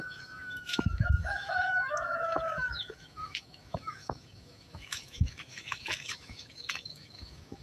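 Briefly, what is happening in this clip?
A rooster crowing.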